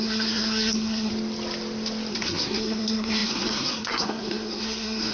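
Boat engine running steadily, a low even hum, with faint high scratchy sounds above it. One sharp clack about four seconds in.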